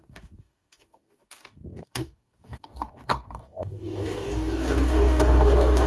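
A few light clicks and taps as a bobbin is fitted to a Janome sewing machine's bobbin winder. About four seconds in, the machine's motor starts up under the foot pedal and winds the bobbin, a steady whirr that builds up, with a slowly rising whine.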